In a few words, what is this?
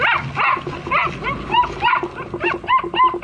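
puppy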